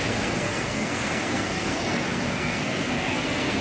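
Hydraulic CNC press brake running, with a steady low hum and rumble from its hydraulic drive as it works through repeated strokes.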